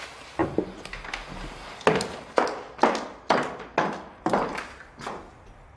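A run of sharp thuds, about two a second, that dies away near the end.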